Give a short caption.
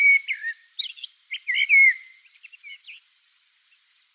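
Common blackbird singing two phrases of quick, warbling, twisting notes.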